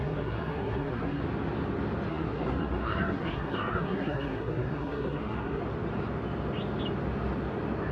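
Bird calls: short chirps in pairs and small groups, three times, over the steady hum of a distant small motorboat's outboard engine.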